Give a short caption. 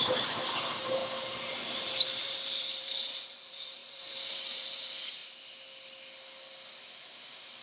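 A small vacuum cleaner is sucking air through the back of an aircraft attitude indicator, spinning up the instrument's air-driven gyro.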